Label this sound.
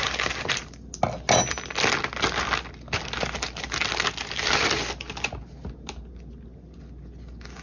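plastic bag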